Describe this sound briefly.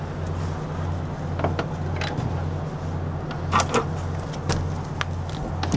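Stainless steel latch and hook hardware on a boat's hatch panel giving several sharp metal clicks and clinks as a hand works it.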